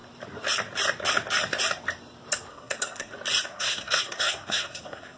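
Ratcheting hand tool clicking in short runs with brief pauses, turning bolts a couple of turns at a time into the face of a HiSUN 250 secondary clutch to press its sheave open for the belt.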